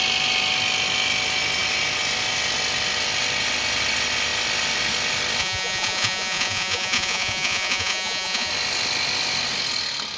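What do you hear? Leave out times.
Outdoor unit of an O-General duct split air conditioner running, its three-phase Copeland scroll compressor and condenser fan making a steady mechanical hum.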